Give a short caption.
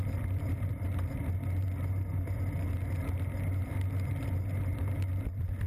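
Loud, steady low rumble of a bicycle ride on wet pavement, heard through a seat-post-mounted GoPro Hero 2's sealed housing.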